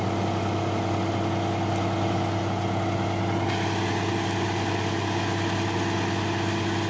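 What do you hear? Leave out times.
1972 Kenworth dump truck's diesel engine running steadily at idle while the PTO-driven hoist raises the steel dump bed.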